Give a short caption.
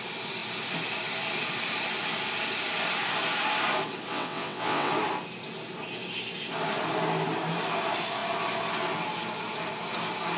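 Kitchen sink faucet running, water splashing into the sink. The splashing changes in tone several times as things are moved under the stream.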